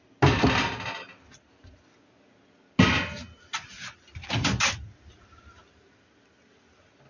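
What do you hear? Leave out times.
Oven door and metal parts of a camper's gas range being opened and handled.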